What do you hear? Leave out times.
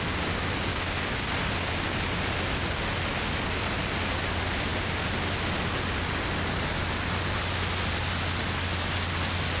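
Robinson R22 helicopter in steady cruising flight: constant engine and rotor noise with a strong low hum, mixed with wind rushing over the microphone.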